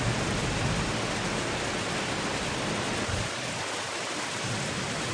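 Steady rain, a dense even hiss with a low rumble underneath.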